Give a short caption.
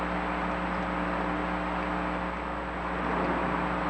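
Steady hiss with a low electrical hum and a thin, faint high whine: the recording self-noise of a trail camera's built-in microphone, with no distinct animal sound standing out.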